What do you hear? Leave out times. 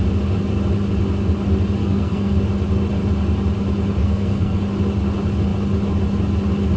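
Dishwasher running: a steady motor hum over a low rumble.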